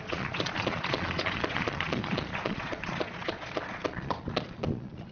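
Scattered applause from a small crowd, dense at first and thinning out until it stops about four and a half seconds in.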